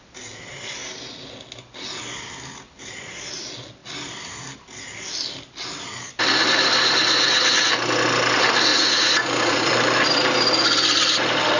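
Steel knife blade drawn across a sharpening stone, about one rasping stroke a second. A little past halfway an electric drill starts abruptly and runs with a steady whine, louder than the strokes, boring a hole through the steel blade.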